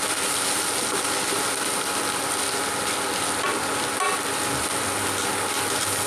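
Leafy greens and onion sizzling gently in a stainless steel pan as they are stirred with a spatula. A little past three and a half seconds in, two sharp knocks about half a second apart, the spatula striking the pan.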